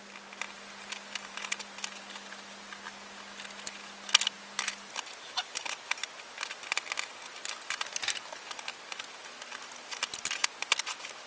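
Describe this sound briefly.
Irregular small clicks, taps and clatters of a resin cast prop pistol being unscrewed and taken apart with a small screwdriver, its hard plastic parts set down on a cutting mat.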